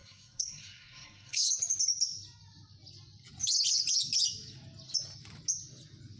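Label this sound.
lovebird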